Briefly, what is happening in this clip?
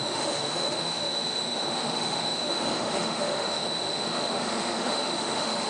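Monolayer blown film extrusion line running: a steady machine hum from the extruder drive and the air ring's cooling blower, with a constant high whine over it.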